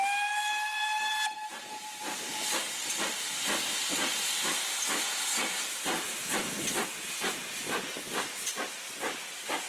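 GWR Manor class 4-6-0 steam locomotive 7820 'Dinmore Manor' sounds its whistle, a single blast of about two seconds that rises slightly as it opens, then works hard under load with steady exhaust chuffs about twice a second.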